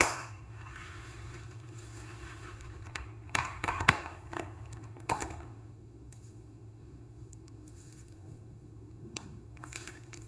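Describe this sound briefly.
Small plastic slime and clay containers being handled and opened by hand: sharp clicks and plastic crinkling.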